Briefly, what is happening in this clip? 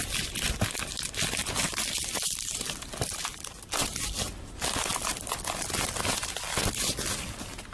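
Plastic wrapping being torn and peeled off a DVD case: a long run of crinkling and crackling with sharp snaps.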